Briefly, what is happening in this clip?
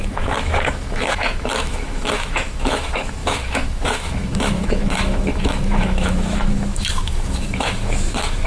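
A person chewing a big mouthful of boiled pork wrapped in salted napa cabbage with kimchi, close to the microphone: crunching, with irregular sharp crunches throughout.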